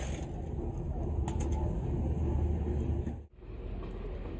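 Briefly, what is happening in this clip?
Steady low rumble of running vehicle engines.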